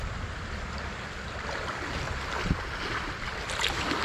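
Wind buffeting the microphone over the steady rush of river water, with one short low knock a little past the middle.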